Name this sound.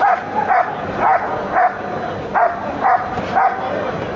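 dog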